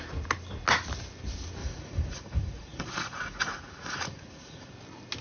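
A plastic Blu-ray case and its paper insert being handled as the contents go back in: soft rustles and light taps, with one sharp click about a second in.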